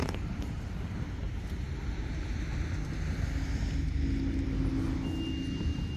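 Steady low rumble of a motor vehicle engine running nearby, with a steady low hum joining about three seconds in.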